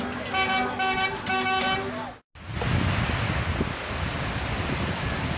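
Three blasts of a horn, each a steady held tone of about half a second at the same pitch. About two and a half seconds in, the sound cuts out and is followed by a steady rush of surf and wind.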